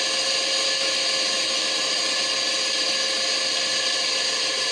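Stuart No. 4 model steam engine running steadily under steam, its exhaust note clear now that the condenser has been drained of condensate. A constant hiss with a steady high whine runs under it.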